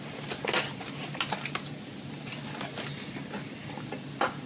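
Aluminium foil crinkling as a foil packet is pulled open by hand, with scattered sharp crackles, the loudest about a second in and another near the end.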